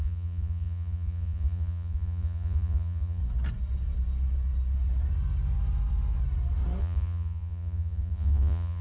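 1994 Chevy 3500 HD tow truck's big-block V8 running with a loud, deep rumble, heard from inside the cab. A single sharp click comes about three and a half seconds in, and the engine sound drops away suddenly just before the end.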